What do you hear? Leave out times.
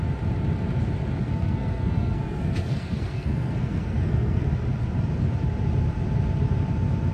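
Diesel coach bus engine running with a steady low rumble, heard from inside the passenger cabin.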